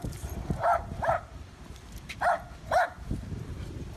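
A dog barking: five short, sharp barks, the last four in two close pairs.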